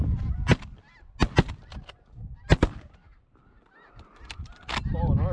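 Shotgun blasts, fired several times in quick succession by two hunters, over snow goose calls honking repeatedly.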